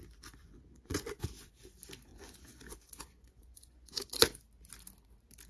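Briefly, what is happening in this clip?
Plastic shrink-wrap being torn and crinkled off a trading-card box.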